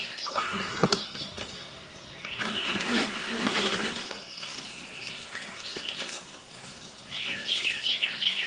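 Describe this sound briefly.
Dry black radish seed pods crackling and rustling in irregular bursts as they are crushed between the hands.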